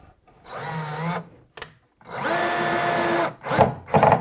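Cordless drill driving a screw through a metal drawer slide into plywood: a short run about a second in, then a longer steady run, then two quick bursts near the end.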